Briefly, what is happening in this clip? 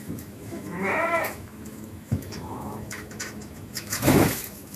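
Chickens calling.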